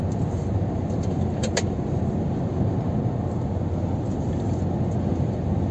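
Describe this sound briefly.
Steady cab noise of a Scania R500 truck cruising on the motorway: engine drone mixed with tyre and road rumble, heard from inside the cab.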